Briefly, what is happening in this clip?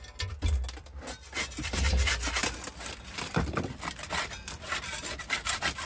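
A metal scraper blade scraping old whitewash and clay plaster off a brick stove in quick, repeated rasping strokes, with a few short pauses.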